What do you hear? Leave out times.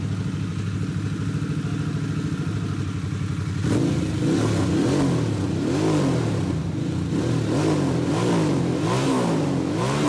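Harley-Davidson Sportster S's 1250 cc V-twin, breathing through a full aftermarket dual-exit exhaust, revved again and again with a deep bass note, its pitch rising and falling in quick blips.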